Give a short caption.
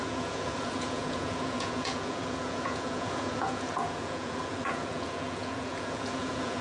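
A wooden spatula stirring and pressing egg noodles into boiling broth in a stainless-steel wok. The broth bubbles and sizzles steadily, and the spatula scrapes and knocks against the metal several times.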